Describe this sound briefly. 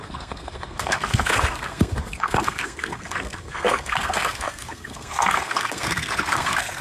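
Water sloshing and splashing as a dog wades and paws about in a shallow plastic kiddie pool, in irregular bursts, with one louder burst of splashing late on.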